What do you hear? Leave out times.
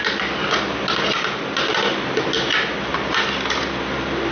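Plastic mixer-grinder jar tipped against a glass bowl while its cake batter is poured out.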